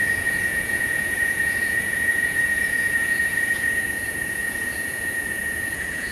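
Insects droning in a steady chorus in tropical forest: one continuous high whine with a fainter, even hiss far above it.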